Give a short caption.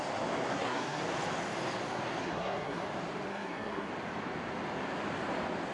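Boeing 737-700 on final approach to landing, its CFM56 jet engines giving a loud, steady rush.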